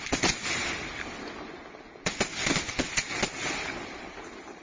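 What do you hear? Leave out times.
Aerial firework shells going off one after another.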